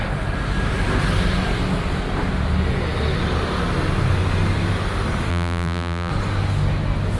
Jingu Ln., Sec., Changping Rd., Beitun Dist. - walking in the Street
Walking through the market
Taichung City, Taiwan, 22 March 2017